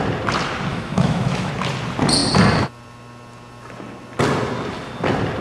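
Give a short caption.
A basketball being dribbled, with players' sneakers on a hardwood gym floor.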